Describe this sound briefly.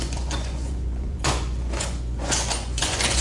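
Soft, irregular clicks and rustles of small objects being handled, several in quick succession with short gaps, over a low steady hum.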